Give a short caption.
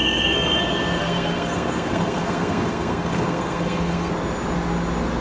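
Line 3 light-rail train in an underground station.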